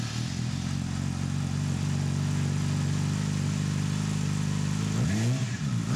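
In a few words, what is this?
motorcycle engine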